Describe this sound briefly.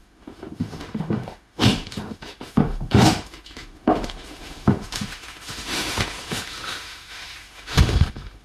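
Plastic shrink-wrap being slit and torn off a cardboard board-game box, crinkling, with scattered knocks and thuds of the box being handled.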